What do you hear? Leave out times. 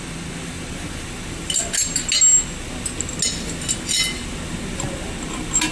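Small steel bolts clinking and tapping against each other and against the metal steering knuckle and brake dust shield as they are handled and set into the bolt holes.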